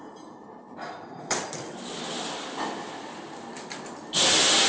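Metalworking noise around a large sheet-steel jaggery pan: knocks and clatter on the steel, then a loud harsh rush of noise lasting just under a second near the end.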